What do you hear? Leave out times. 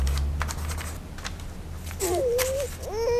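A young child crying in a tantrum.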